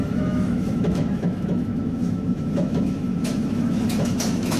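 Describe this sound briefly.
Tatra T3 tram running along the rails: a steady low rumble of wheels and running gear.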